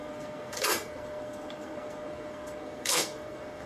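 Tape ripped off a roll twice in short, sharp rips, about two seconds apart. A steady faint hum runs underneath.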